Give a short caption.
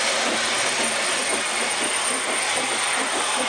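Narrow-gauge steam locomotives Palmerston, Welsh Pony and Prince working past in a triple-headed train.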